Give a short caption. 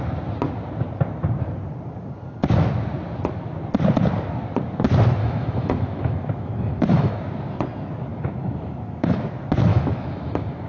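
Aerial fireworks display.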